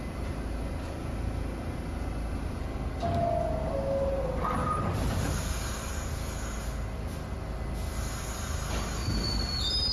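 NYC subway train standing at the platform with a steady low rumble. About two and a half seconds in, a two-note falling door chime sounds as the doors close, followed by a hiss of air. Near the end a thin high wheel squeal begins as the train starts to pull out.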